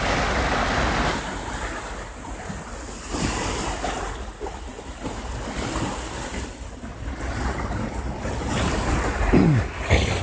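Small sea waves washing over a pebble beach, with wind rumbling on the microphone. Near the end comes a short falling sound and a couple of knocks.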